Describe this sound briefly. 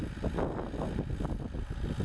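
Ford 7610 tractor's four-cylinder diesel engine running steadily under load while pulling a three-furrow plough.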